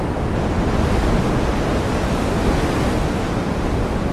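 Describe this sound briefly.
Ocean surf.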